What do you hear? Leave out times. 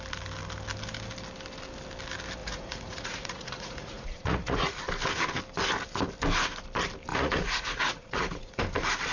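Gloved hands patting, slapping and rubbing dry rub into raw butterflied chicken drumsticks and flipping them on a cutting board: a quick run of wet taps and slaps.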